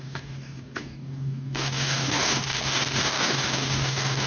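Plastic packaging crinkling as a cloth nappy is unwrapped, starting suddenly about two seconds in and staying noisy from then on. A faint steady low hum runs underneath.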